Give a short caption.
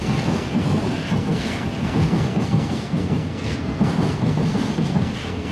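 Freight train passing at speed.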